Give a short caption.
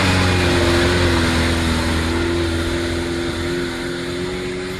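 Lada Niva engine running as the car drives through tall grass.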